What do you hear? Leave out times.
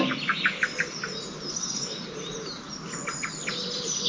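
Songbirds chirping and trilling in high, rapid phrases throughout.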